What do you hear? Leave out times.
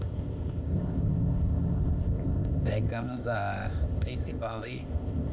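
A car driving slowly, heard from inside the cabin: a steady low engine-and-road rumble with frequent rattles and clicks as the tyres run over cobblestones.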